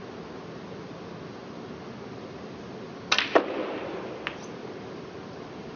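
Snooker cue striking the cue ball, then about a quarter-second later a louder clack as the cue ball hits the pack of reds, with a brief rattle of balls and one more click about a second later: a shot opening up the reds.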